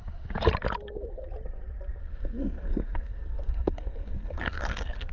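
Water sloshing and gurgling right at a camera held at the water's surface, with two louder splashes, one about half a second in and one near the end.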